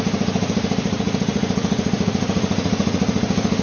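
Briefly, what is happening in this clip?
Small ferry boat's engine running steadily under way, with a fast, even chugging pulse.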